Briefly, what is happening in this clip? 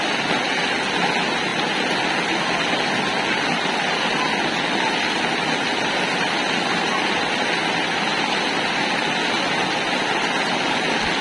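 Heavy monsoon rain pouring down steadily, an even, unbroken hiss of downpour.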